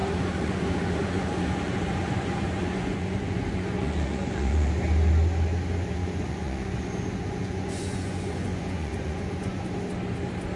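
Street traffic with a heavy vehicle's engine running steadily close by, giving a constant low hum; the engine rumble swells briefly about three and a half to five and a half seconds in.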